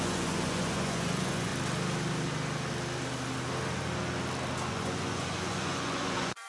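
Riding zero-turn lawn mower engine running steadily while mowing grass. It cuts off abruptly near the end.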